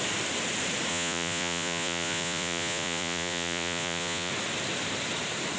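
Rocky stream water rushing over boulders and through small rapids: a steady, even rush of moving water.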